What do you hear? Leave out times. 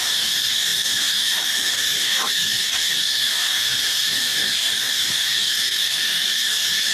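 Steady, high-pitched drone of an insect chorus throughout, with scattered light clicks and rustles.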